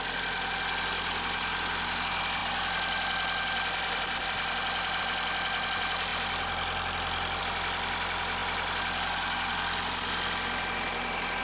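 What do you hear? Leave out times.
Diesel engine of a Trackless MT5 municipal tractor running steadily, heard close up at the open engine compartment.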